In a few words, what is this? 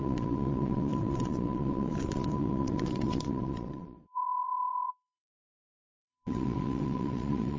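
airplane cabin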